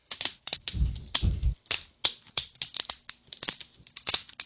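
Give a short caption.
Cured resin 3D-print supports being snapped off by hand and cut with small snippers: a fast, uneven run of sharp clicks and crackles, with a couple of dull knocks.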